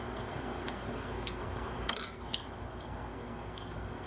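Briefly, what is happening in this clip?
Sporadic sharp clicks and light crackles of balut eggshells being cracked and peeled by hand at a table.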